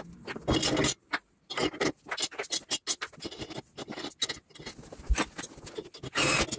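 Steel bolts, washers and nuts clinking and tapping as they are fitted by hand through steel plow push tubes. About six and a half seconds in, a cordless drill runs in three short bursts, driving a bolt.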